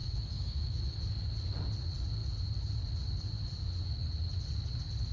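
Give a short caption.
Insects droning with one steady, unbroken high-pitched tone, over a low steady rumble.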